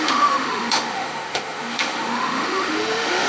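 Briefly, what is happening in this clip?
Wood lathe motor spinning up, running steadily.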